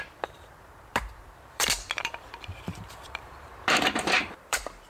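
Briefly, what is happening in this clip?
Firewood being chopped and split by hand.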